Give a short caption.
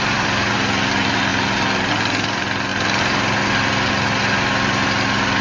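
Small engine of a towable mini excavator running steadily while the boom and bucket are worked.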